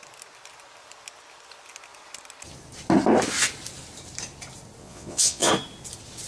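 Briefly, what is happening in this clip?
Metal hand tools clinking and knocking against a wooden workbench in a few separate strikes.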